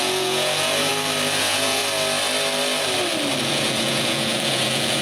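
Modified pulling tractor's V8 engine running flat out under load while pulling the sled. Its pitch drops about two and a half seconds in and holds steady at the lower engine speed.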